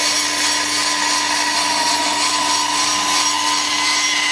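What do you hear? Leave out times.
Band saw running and cutting a curve through plywood.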